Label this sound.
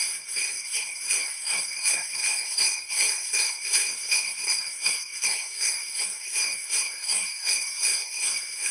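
sleigh bells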